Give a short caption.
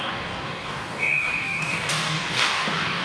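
Ice hockey practice: skates scraping the ice and sticks cracking against pucks.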